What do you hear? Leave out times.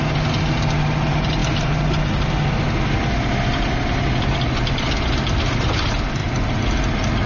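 Engine and road noise of a military vehicle heard from inside its cabin while driving: a loud, steady drone with a constant low hum.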